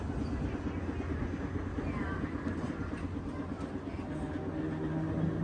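Vintage streetcar rolling along the track, heard from inside through an open window: a steady rumble of steel wheels on the rails under a low electric motor hum.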